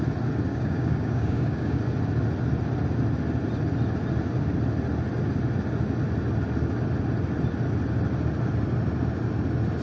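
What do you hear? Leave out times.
A GEU40 diesel-electric locomotive idling at a stand, a steady deep engine drone.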